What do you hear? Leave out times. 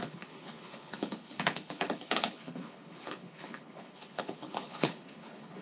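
Irregular taps, clicks and rustling as hands handle a wooden scraper and small towels on a jet ski's fiberglass deck.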